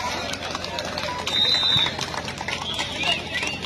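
Shouting from players and spectators during a kabaddi raid and tackle, with scattered sharp knocks and a short high whistle-like tone about halfway through, over a steady low hum.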